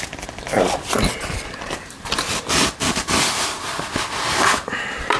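Handling noise: irregular rustling and scraping with scattered sharp knocks, a couple of louder ones about four and a half seconds in, as a fabric laptop sleeve is slid into place on a wooden desk.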